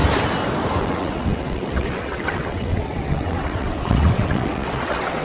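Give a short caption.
Sea surf breaking and washing over the shallows in a steady rushing wash, with wind buffeting the microphone.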